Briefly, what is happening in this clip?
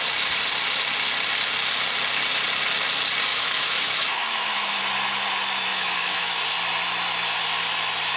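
Electric motor and blade of a curb-grooving machine cutting a groove into a concrete landscape curb.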